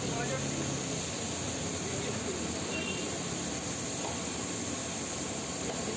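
Steady, dense noise of a busy street-food stall, with the voices of people talking in the background.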